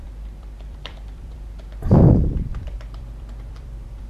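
Computer keyboard typing: light, scattered key clicks, one slightly sharper about a second in. About two seconds in there is one much louder, short, low-heavy noise that fades within a second.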